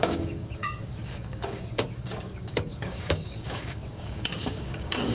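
Irregular knocks, taps and clinks of construction work with hand tools on concrete and steel rebar, over a steady low background hum.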